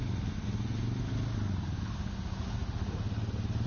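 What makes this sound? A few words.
ATV engine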